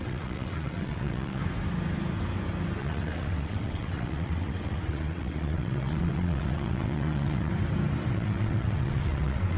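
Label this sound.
traffic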